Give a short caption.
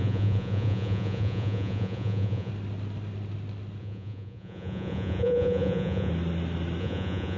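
Bombardier Q400's Pratt & Whitney PW150A turboprop engines and propellers droning at takeoff power, heard from inside the cabin during the takeoff roll.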